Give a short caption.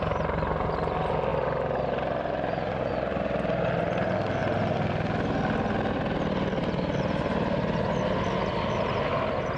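Boeing AH-64 Apache attack helicopter in display flight.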